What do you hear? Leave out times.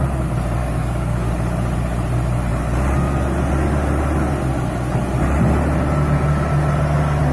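A Mahindra 605 DI tractor's diesel engine runs under load as it hauls a trailer through loose soil. The engine speed rises and falls several times.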